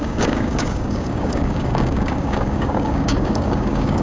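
Rumble of an SUV driving slowly on a rough gravel track, heard from inside the cabin, with scattered sharp clicks and knocks as the car jolts over stones.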